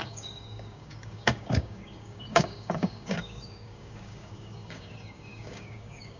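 Engine cowling of a Yamaha 50 hp four-stroke outboard being unlatched and lifted off, giving a few sharp clicks and knocks about one to three seconds in. Small birds chirp briefly near the end.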